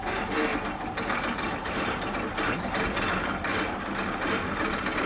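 Canal lock paddle gear being wound with a windlass: the pawl clicks over the ratchet wheel in a steady run of about two or three clicks a second.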